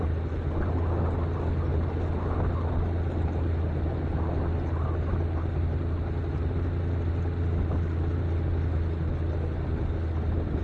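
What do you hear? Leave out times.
Outboard motor of a 16-foot fishing boat running steadily under way, a constant low drone with water and wind noise from the moving boat.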